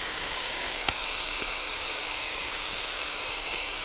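Chopped tomatoes and vegetables sizzling in hot oil on a steel harrow-disc pan, a steady hiss as the wet tomatoes hit the pan, with one sharp click about a second in.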